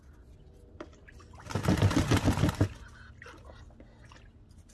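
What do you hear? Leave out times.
Muscovy duck splash-bathing in a plastic tub of water, beating its wings in the water.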